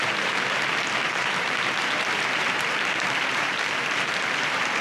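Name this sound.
applause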